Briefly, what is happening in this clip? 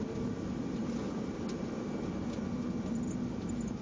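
Jet airliner cockpit noise during the landing rollout.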